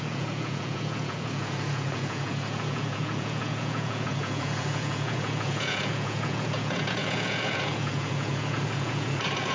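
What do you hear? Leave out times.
Engine of a lifted 4x4 rock crawler running at low crawling speed, a steady low hum that grows louder as the vehicle climbs over the ledge and passes directly overhead.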